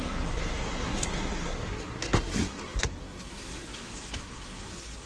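Steady noise heard from inside a parked car, broken by a car door shutting with a heavy knock about two and a half seconds in; after that the noise is quieter.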